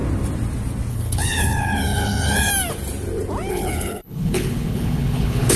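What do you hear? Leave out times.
Kitten meowing.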